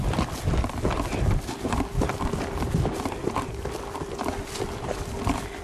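Quick footsteps crunching over dry grass and fallen leaves, about two steps a second, with brush and clothing rustling.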